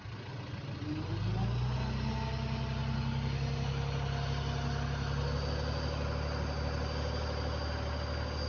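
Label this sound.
bulldozer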